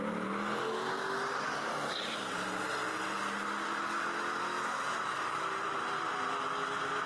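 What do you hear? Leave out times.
Ford Mustang launching from the drag-strip start line with a brief tire squeal. The engine revs up, climbing in pitch through each gear with drops at the shifts as it pulls away down the track.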